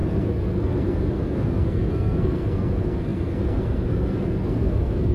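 Steady low drone of engine and road noise inside a goods vehicle's cab cruising at motorway speed. It cuts off suddenly at the end.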